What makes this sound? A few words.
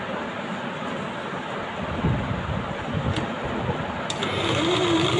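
sewing machine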